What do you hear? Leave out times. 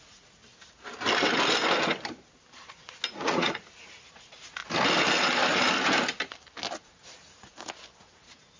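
Hand tools and the metal riding-mower deck and blades being handled: irregular clanks, clinks and knocks.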